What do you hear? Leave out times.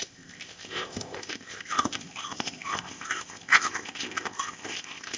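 Close-miked chewing of a whole boiled potato from gamjatang.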